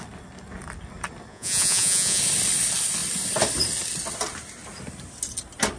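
A thick New York strip steak hits the grates of a propane grill at about 600 degrees and starts sizzling about one and a half seconds in, the hiss slowly dying down over the following seconds. Metal tongs click against the grates before and after.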